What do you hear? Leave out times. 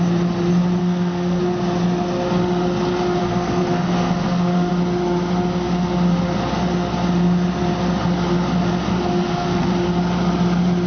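Self-propelled forage harvester chopping standing maize for silage and blowing it into a trailer pulled alongside by a tractor: a steady engine and chopper drone with a strong, even hum that does not change.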